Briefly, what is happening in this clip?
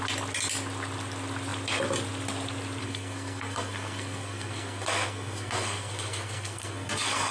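Slotted metal spatula scraping and clinking against a metal kadai as masala paste is stirred into simmering mutton curry, with the curry sizzling. A steady low hum runs underneath.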